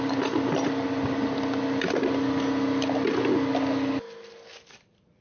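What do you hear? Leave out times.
A machine hums steadily at one pitch while metal alternator parts clink and knock against each other and a metal tray.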